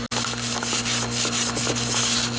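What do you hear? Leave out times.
Steady hum from a running Roberts 1725 tube reel-to-reel recorder, overlaid with cloth rubbing and scattered clicks as the meter window is wiped and the control levers are worked.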